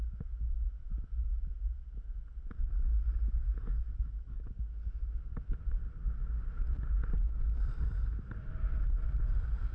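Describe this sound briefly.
Wind buffeting an action camera's microphone during a snowboard descent, a constant low rumble, with the hiss of the snowboard sliding and scraping over packed snow.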